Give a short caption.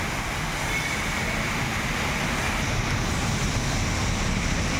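Heavy rain pouring onto a flooded road, a steady hiss, with vehicles driving through the standing water.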